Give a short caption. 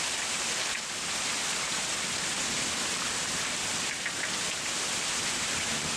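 Steady heavy rain during a thunderstorm.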